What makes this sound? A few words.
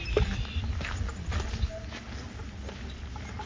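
footsteps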